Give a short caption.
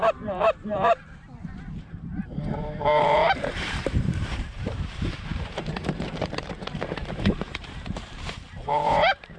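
Goose honking in several loud bursts of rising and falling honks and clucks, with runs of rapid clicks between the bursts.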